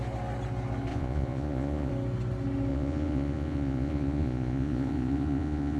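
Cat 299 compact track loader with a Denis Cimaf mulching head running steadily under power, with a steady hum that grows stronger about two and a half seconds in.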